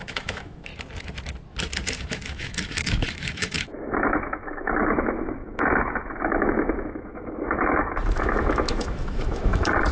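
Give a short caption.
An edited sound collage.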